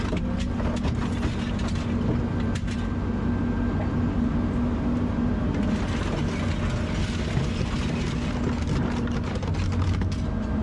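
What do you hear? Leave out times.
An engine runs steadily beneath continual crunching and cracking of material being crushed, typical of scrapyard machinery at work.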